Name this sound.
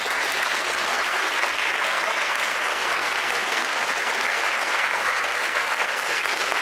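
audience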